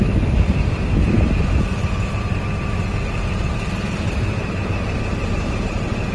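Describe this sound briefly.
Scania G420 hook-lift truck's 12-litre straight-six diesel idling steadily.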